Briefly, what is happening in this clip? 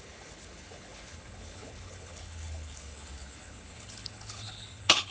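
Bell-metal (kansa) plates and bowls clinking as they are handled and stacked.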